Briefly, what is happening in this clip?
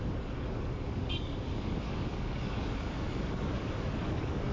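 Steady road and wind noise from a car driving along a highway, swelling a few times as other vehicles pass.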